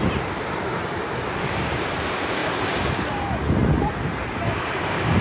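Wind buffeting the microphone over the steady wash of small waves on a beach, with faint voices in the background.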